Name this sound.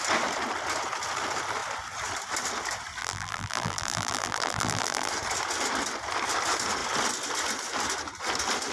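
plastic sheet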